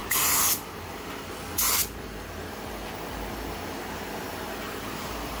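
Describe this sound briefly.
Paint spray gun laying candy green paint with gold pearl onto a hard hat in short trigger bursts of hiss: three spaced bursts.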